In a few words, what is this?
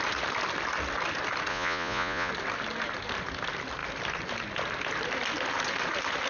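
applause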